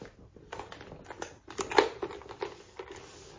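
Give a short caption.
Hands handling a new shoulder bag and pulling out its paper stuffing.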